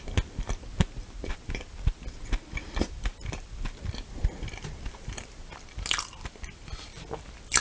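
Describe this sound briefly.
Close-miked eating sounds of a person chewing glazed donut with whipped cream and blueberries: irregular wet smacks and sharp mouth clicks throughout.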